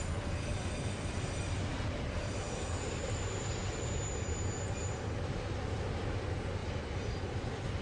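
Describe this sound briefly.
Container freight train wagons rolling past on steel rails with a steady rumble of wheels and track.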